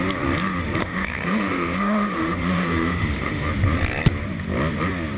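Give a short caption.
Honda CRF250 motocross bike's single-cylinder four-stroke engine heard from the rider's helmet, its pitch rising and falling again and again as the throttle is worked through the gears.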